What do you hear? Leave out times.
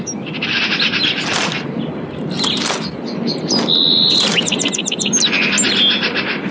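Woodland birds singing and calling: a mix of different songs, trills and quick runs of high chips, one after another, over a low steady background rumble.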